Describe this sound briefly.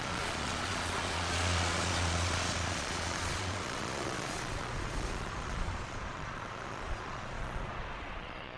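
Jet engines of a Boeing 777 freighter, two GE90 turbofans, running at taxi thrust: a steady rumble and hiss. It grows louder and brighter.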